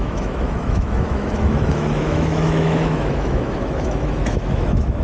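Road traffic passing, with one vehicle's engine droning steadily for a second or so in the middle.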